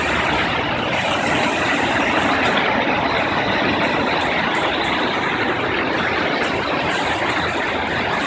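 Floodwater rushing and churning over logs and debris in a concrete creek channel, a steady even noise, mixed with freeway traffic from the overpass.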